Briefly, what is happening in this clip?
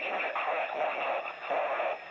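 Homebrew 27 MHz superregenerative receiver (one NPN transistor and an LM386 audio amplifier) on its speaker.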